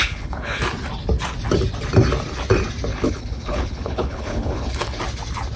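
Close-miked eating sounds: chewing fried quail and rice, with wet lip smacks and irregular small clicks.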